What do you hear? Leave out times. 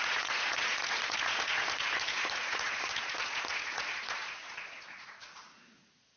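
Audience applauding.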